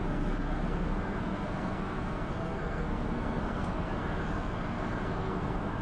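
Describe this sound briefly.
Merlo 37.10 telehandler's diesel engine running steadily under load with a low hum, with a few faint clicks and knocks.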